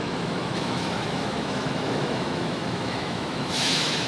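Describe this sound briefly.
São Paulo Metro train standing at the platform: a steady low hum over a continuous rushing din.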